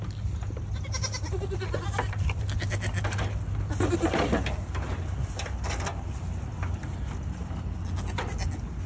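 Goat bleating twice: a short quavering call about half a second in, then a louder one about three and a half seconds in, over scattered clicks and rustles.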